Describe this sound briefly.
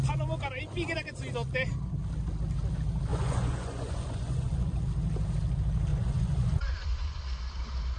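A fishing boat's motor running with a steady low hum as it moves at trolling speed, with wind and sea noise.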